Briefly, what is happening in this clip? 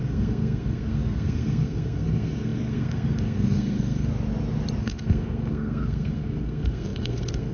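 Steady low hum of a running vehicle.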